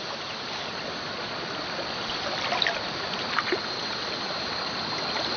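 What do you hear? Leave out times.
Steady rush of flowing floodwater in a grassy ditch.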